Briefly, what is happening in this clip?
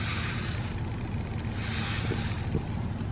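A PetZoom grooming brush drawn through a cat's fur in regular strokes.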